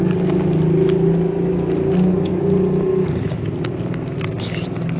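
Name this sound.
vehicle engine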